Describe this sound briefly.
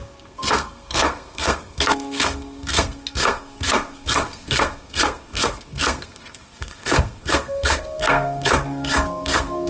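Kitchen knife slicing a green onion on a wooden cutting board.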